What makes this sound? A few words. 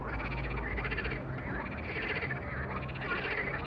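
frogs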